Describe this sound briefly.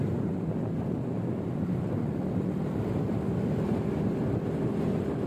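Motorcycle engine running steadily while riding along a road.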